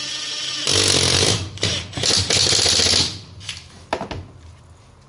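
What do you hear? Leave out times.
Makita DTD172 18V brushless cordless impact driver driving a long screw into a block of wood.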